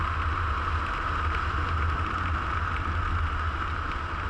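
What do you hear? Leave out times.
Steady drone of a small aircraft's motor and propeller, mixed with wind rushing over the camera mounted on it, holding an even level as the aircraft descends to land.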